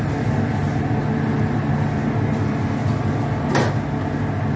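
Steady low hum and rumble of a kitchen stove under a pot of water at the boil. One sharp knock comes about three and a half seconds in, as spinach is tipped from a bowl into the metal pot.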